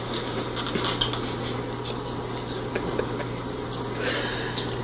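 Mostly quiet room with a few faint clicks and one sharp knock near the end.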